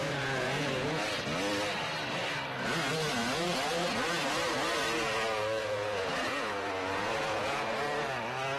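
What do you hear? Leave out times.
Two-stroke motocross bike engine revving hard and unevenly, its pitch rising and falling with repeated throttle blips.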